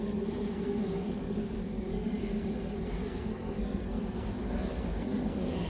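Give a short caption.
SEPTA Market-Frankford Line train running on the tracks.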